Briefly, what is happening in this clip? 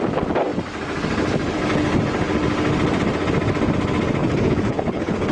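Tuk tuk (auto-rickshaw) small engine running steadily while driving, mixed with wind and road noise in the open cab.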